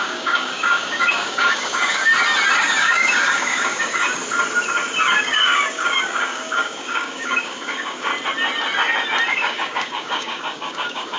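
Wheeltappers DCC sound decoder playing steam-locomotive chuffs and hiss through the small onboard speakers of two Bachmann USA tank model locomotives, with the rapid clicking of the model wagons' wheels on the track. The sound grows fainter as the train moves away.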